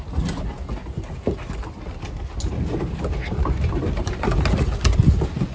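Seven-week-old German Shepherd–Husky mix puppies play-growling and scuffling, with many sharp clicks of claws on wooden decking.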